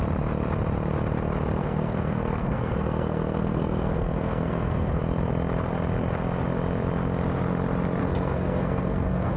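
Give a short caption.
Motorcycle engine and exhaust running steadily while the bike is ridden at cruising speed, with wind rumble on the microphone.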